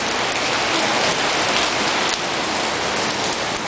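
Heavy rain falling steadily on a paved patio: a dense, even hiss of pouring rain with many small drop splashes in it.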